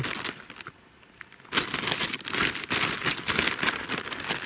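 Thin plastic carrier bag crinkling and rustling as a hand rummages through freshly picked honey mushrooms inside it. A short burst at the start, a lull of under a second, then close, busy crackling until near the end.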